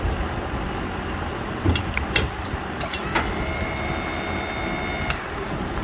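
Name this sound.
hydraulic pump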